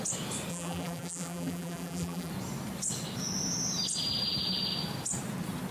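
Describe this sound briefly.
Birdsong on a repeating loop.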